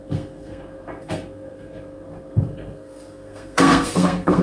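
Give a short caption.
Knife knocking on a cutting board in irregular clusters as green beans are trimmed and handled, with a few louder kitchen clatters. A faint steady hum runs underneath.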